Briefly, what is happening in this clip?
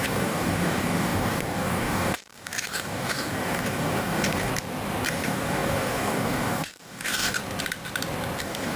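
Small clicks and scrapes of a metal pick working the spring-loaded magazine catch inside a KSC Glock 18C airsoft pistol frame, over a steady background hiss. The sound cuts out abruptly for a moment several times.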